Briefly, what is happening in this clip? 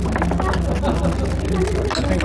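Backgammon checkers clicking on the board and against each other as they are moved and borne off.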